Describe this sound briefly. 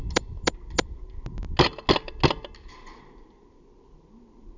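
Airsoft rifles firing single shots: a few sharp cracks.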